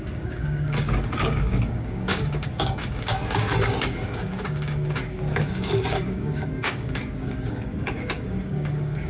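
A stainless wire-mesh skimmer clinks and scrapes in a wok as pieces of boiled chicken are scooped out of the broth. The knocks and clicks are irregular, with one sharper knock about six and a half seconds in.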